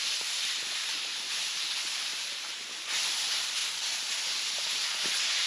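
Backstrap meat sizzling on a hot barbecue plate over a campfire, a dense steady hiss with scattered small pops. The sizzle grows louder about three seconds in.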